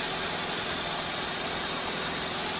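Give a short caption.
Sawmill log-handling machinery running steadily: a loud, high hiss with a squeal in it and a low hum underneath.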